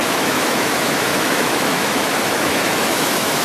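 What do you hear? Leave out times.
Whitewater rushing over the boulders of river rapids, a steady, even rush of water that never lets up.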